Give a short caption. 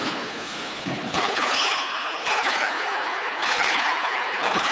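Squash rally.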